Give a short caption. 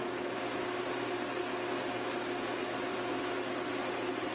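TIG welding rig running during fine finish passes on steel: a loud, steady hiss with a constant hum, unchanging throughout.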